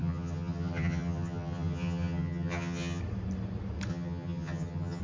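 Raw mutton pieces being placed by hand onto sliced onions in a kadai: scattered soft clicks and taps of meat and bone against the pan, over a steady low hum.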